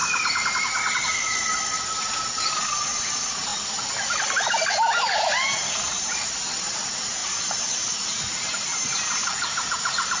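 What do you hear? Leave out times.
Birds chirping and calling.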